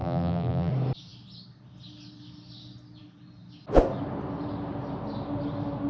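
Birds chirping over a low steady hum. A louder, lower hum cuts off suddenly about a second in, and a single sharp whoosh-like hit comes about three and a half seconds in.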